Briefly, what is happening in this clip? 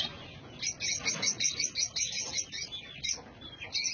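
A flock of lovebirds chirping and chattering in an aviary, many rapid, overlapping high calls with no pause.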